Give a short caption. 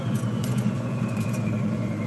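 350 Chevy small-block V8 of a turbocharged 1969 Chevrolet Impala running at a low, steady idle, heard from inside the cabin.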